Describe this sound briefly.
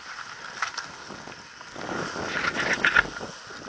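Mountain bike riding down a dirt trail: tyres rolling over the dirt and the bike rattling, with a few louder bursts of clatter over bumps.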